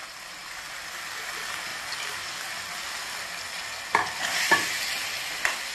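Onions, potatoes and tomatoes frying with a steady sizzle in a stainless steel kadhai. Sprouted moth beans are stirred in with a steel spoon, which clinks sharply against the pan a few times after the halfway point.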